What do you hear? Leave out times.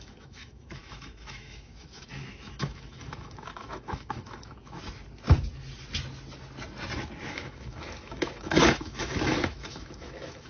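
Packaging being handled and unwrapped: rustling, crinkling and scraping in irregular bursts.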